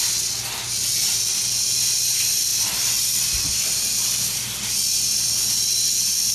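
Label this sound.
robot motor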